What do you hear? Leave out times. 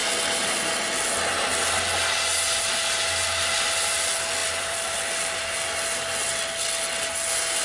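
Oxy-fuel cutting torch cutting through sheet steel.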